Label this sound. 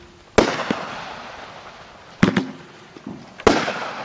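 firework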